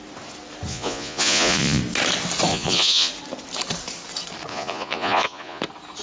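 Scuffling and rustling with scattered knocks and clicks, as a handheld camera is jostled in the dark, with a louder burst of rustling about one and a half seconds in.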